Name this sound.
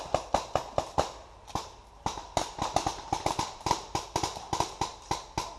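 paintball marker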